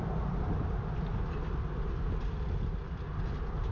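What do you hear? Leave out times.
Steady rushing wind and road noise from riding a bicycle.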